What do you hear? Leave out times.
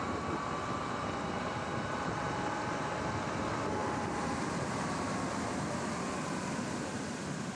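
Electric dirt bike's motor whining under a steady rush of wind and tyre noise, the whine climbing in pitch as the bike gathers speed.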